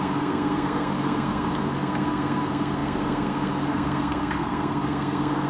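Steady mechanical hum with several fixed low tones, unchanging throughout, with a few faint clicks.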